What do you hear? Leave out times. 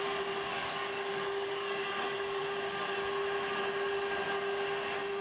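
Asada Beaver 4 Eco portable band saw running under load, its blade cutting through a metal pipe clamped in the chain vise. A steady motor and blade hum with one strong, constant tone over the rasp of the cut.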